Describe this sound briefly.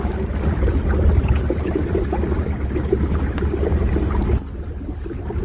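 The kayak's small motor running steadily, a low hum with water washing along the hull.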